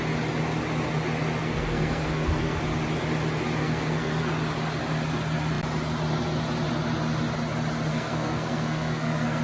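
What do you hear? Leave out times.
A small electric motor running steadily with a low, even hum and a constant hiss.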